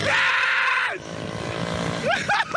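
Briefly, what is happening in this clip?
Excited high-pitched yelling and cheering.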